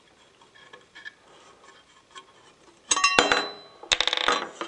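Metal parts clattering and ringing in three short bursts in the second half, after a few faint clicks, as the side face cover comes off the head of an industrial walking-foot sewing machine.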